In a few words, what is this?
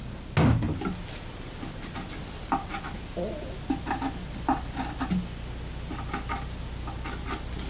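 drill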